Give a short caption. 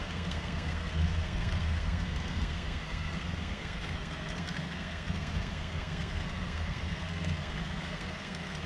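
HO-scale model freight cars rolling past in a long unbroken string, their small metal wheels making a steady fine clatter on the track over a low, even hum.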